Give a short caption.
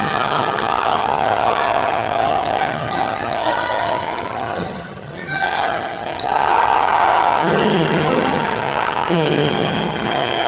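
Basketball bouncing on a hardwood gym floor under the murmur of a crowd of spectators in a large, echoing gym.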